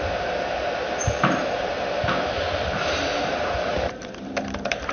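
A steady hiss of room noise with a few soft taps and two short high squeaks. It then drops abruptly to a run of quick, light, scattered clicks.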